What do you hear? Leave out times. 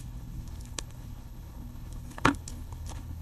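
Hands crumbling chunks of reformed chalk and sifting the powder through the fingers.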